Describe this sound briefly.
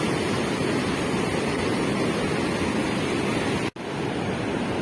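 Floodwater rushing through a dam's open spillway gates and churning over the rocks below, a loud, steady rush of water.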